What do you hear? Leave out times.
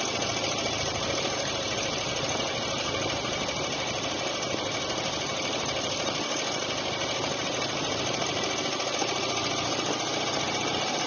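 Dnepr MT9 sidecar motorcycle's flat-twin engine running steadily at an even level, with no change in speed.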